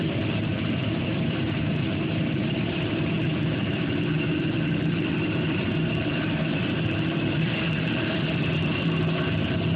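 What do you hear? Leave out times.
Charcoal briquette production line machinery running continuously, a loud steady mechanical drone with a low electric-motor hum under a constant rumble.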